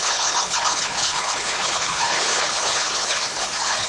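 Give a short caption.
Garden hose spraying water into the inside of a grill-smoker, a steady hiss of water spattering on the grill, rinsing out the oven cleaner and grime.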